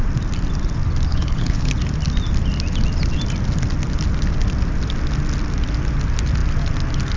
Weimar, Deutschland - nordPunkt
SeaM (Studio fuer elektroakustische Musik) - klangOrte - nordPunkt